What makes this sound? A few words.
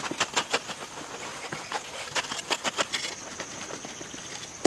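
digging tool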